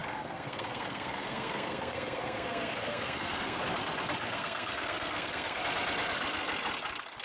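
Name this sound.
vehicle engine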